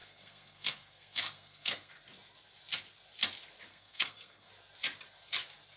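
Kitchen knife chopping fresh parsley on a plastic cutting board: sharp knocks of the blade on the board, about two a second, with a short pause around two seconds in.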